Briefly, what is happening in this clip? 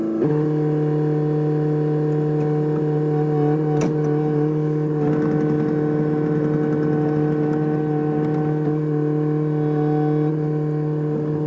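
Kubota excavator's diesel engine running steadily.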